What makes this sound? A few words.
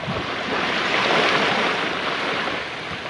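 sea and wind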